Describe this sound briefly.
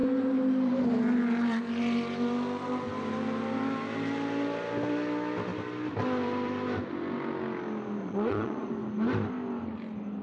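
Audi R8 LMS GT2's 5.2-litre V10 racing engine at speed on track, its revs climbing and dropping again and again through gear changes. Several sharp cracks come on the shifts.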